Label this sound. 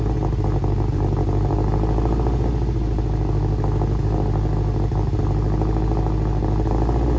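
car engine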